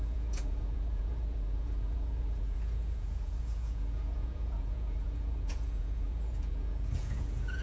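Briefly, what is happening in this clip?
2016 Gillig BRT transit bus engine idling, heard from the driver's area: a steady low rumble.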